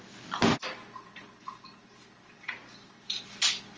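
A single sharp smack about half a second in, then a few faint clicks and taps and a second, weaker smack near the end, over a faint steady hum.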